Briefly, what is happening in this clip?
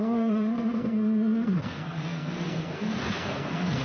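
Rally cars driven hard on a gravel stage, engines revving up and dropping back through quick gear changes while the tyres slide and throw gravel.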